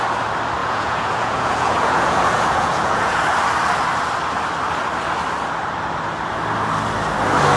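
Steady rush of highway traffic, mostly tyre noise from passing cars. Near the end one vehicle passes closer and louder, and its engine hum can be heard under the tyre rush.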